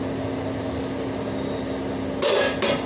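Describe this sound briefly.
A steady low hum.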